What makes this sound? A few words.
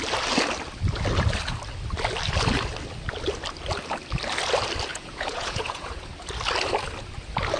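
water splashing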